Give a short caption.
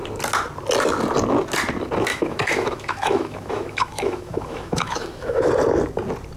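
Crisp, hollow panipuri shells being cracked open and crunched while being eaten, with chewing between many short, sharp crackles.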